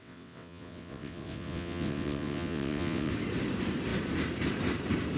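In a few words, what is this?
steam train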